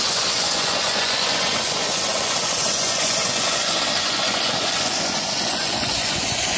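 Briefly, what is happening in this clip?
Steady hiss of a waterfall, water pouring over a cliff edge into a gorge.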